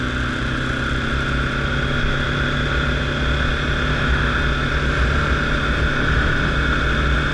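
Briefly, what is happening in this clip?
Honda CBR1000RR's inline-four engine running on the road.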